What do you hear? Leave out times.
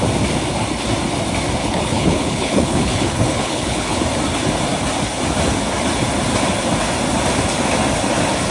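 Paddle steamer Waverley under way: a steady mechanical rumble.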